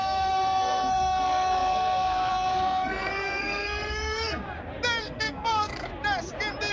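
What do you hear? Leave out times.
Spanish-language football commentator shouting excitedly over a goal.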